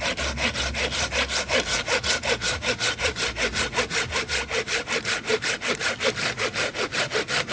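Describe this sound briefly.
Hand saw cutting through wood with quick, even back-and-forth strokes.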